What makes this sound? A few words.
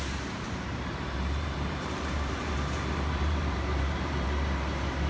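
bus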